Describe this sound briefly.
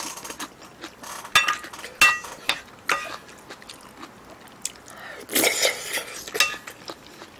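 Close-miked eating: mouthfuls of curry, rice and noodles chewed and slurped, with a spoon and chopsticks scraping and clinking on ceramic plates. Many small clicks.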